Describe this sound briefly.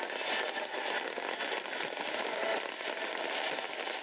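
Large aerial fireworks display at full intensity: a dense, continuous barrage of bangs and crackling from many shells bursting at once.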